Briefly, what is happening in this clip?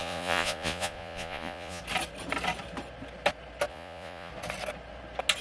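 Wrenches clicking and clinking on the metal handle bolts of an Earthway garden seeder as they are tightened, in irregular runs of sharp clicks.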